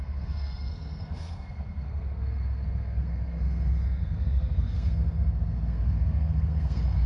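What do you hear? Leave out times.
Freight train rolling past: diesel locomotive engines and railcars making a steady low rumble.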